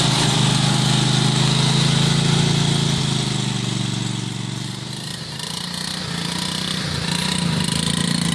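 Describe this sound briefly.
Small engine of a Craftsman riding lawn mower running and revving under load as it churns through mud and water, its pitch rising and falling.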